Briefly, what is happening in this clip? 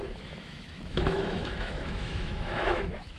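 Mountain bike ridden through a dirt-jump line, heard from a helmet-mounted camera: wind buffeting the microphone and tyres rolling over dirt, with several sharp knocks spread through the run.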